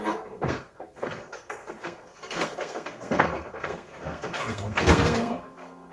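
Knocks, scrapes and clicks of a large plastic air-conditioner housing panel being handled and fitted back into place, irregular throughout and loudest about five seconds in.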